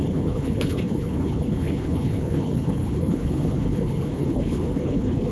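Cabin noise inside an Airbus A320neo climbing after takeoff: a steady, deep roar of the jet engines and rushing air. There is a single sharp click about a second in.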